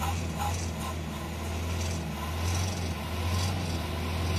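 Mitsubishi 4D56 four-cylinder turbodiesel running steadily, heard at the exhaust tailpipe as an even, low exhaust note.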